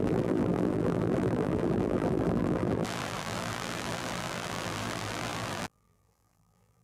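Wind buffeting the microphone, a loud, heavy rush that cuts at about three seconds to the even rushing of white water over rocks in a stream. About six seconds in it drops to near silence.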